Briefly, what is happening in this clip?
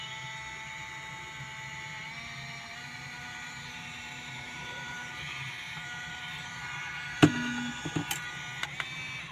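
A handheld 3D pen's small feed motor runs with a steady whine that shifts up or down in pitch a few times. A few sharp clicks come in between.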